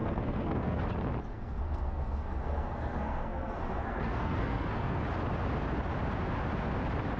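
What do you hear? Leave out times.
Toyota Tundra pickup under way towing a loaded car trailer.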